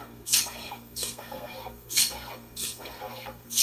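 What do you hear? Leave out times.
4xiDraw pen plotter at work.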